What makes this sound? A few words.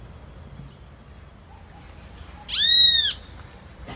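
animal call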